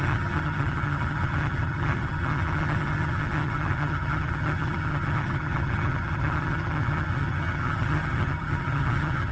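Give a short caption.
Single-engine Minimax ultralight aircraft in cruise: its engine and propeller drone steadily at a constant pitch, with a rush of airflow noise over the wing-mounted microphone.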